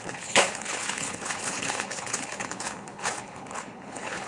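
Foil-lined plastic snack bag crinkling as it is torn open, with one sharp crack about half a second in, then scattered crackles and rustling that fade as the bag is tipped out over a bowl of puffed snacks.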